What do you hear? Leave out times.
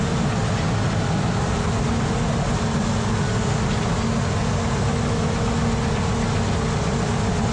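Fire bulldozer's diesel engine running steadily, heard from inside the operator's cab, with a constant low hum and unchanging pitch.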